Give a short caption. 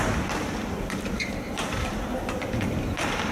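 Badminton rally: sharp racket hits on the shuttlecock.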